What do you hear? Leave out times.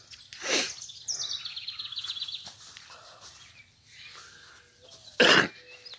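A songbird sings a rapid high trill that steps down in pitch, among other scattered chirps.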